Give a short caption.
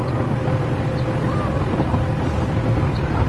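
Whirlpool WFRB752BHW inverter front-load washing machine running its delicate wash cycle: the drum tumbles laundry through sudsy water, with a steady low motor hum and a thin steady whine.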